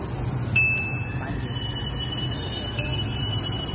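Turkish ice cream vendor's brass bell struck three times, twice in quick succession about a second in and once more near three seconds, each strike ringing on with a high clear tone.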